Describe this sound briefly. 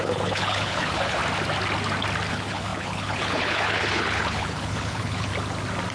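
Small waves of a calm sea lapping in the shallows.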